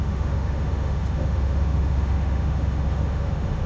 Toronto Division, ON, Canada - Ferry from Toronto Islands
Ferry (Ongiara) from Hanlan's Point terminal to mainland terminal.